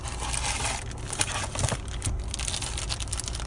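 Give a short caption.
Foil blind-bag pouch crinkling and tearing as a Funko Mystery Minis figure is unwrapped by hand: irregular crackles throughout.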